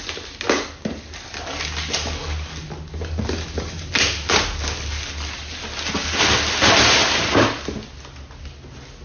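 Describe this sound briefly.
Scissors snipping at a cardboard product box's seal with scattered sharp clicks.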